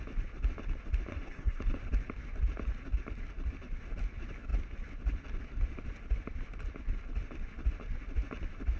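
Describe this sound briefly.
Husky–shepherd mix trotting over desert ground, heard through a camera strapped to its back: a steady rhythm of low thumps from its stride jolting the mount, over a constant rushing hiss.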